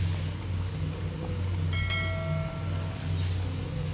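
A metal ladle strikes a large metal cooking pot about halfway through, ringing for about a second over a steady low kitchen hum.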